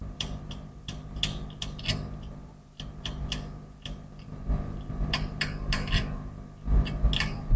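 Light irregular clicks and taps of a small hand tool working at a laptop logic board, several a second, over a faint steady hum, with a low thump or two near the end.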